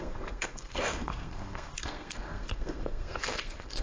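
Close-miked biting and chewing of braised meat, with many irregular mouth clicks and smacks.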